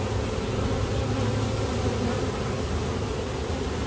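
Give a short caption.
A honey bee swarm buzzing steadily at close range, a low, even hum of many bees: the calm sound of a settled swarm being handled gently.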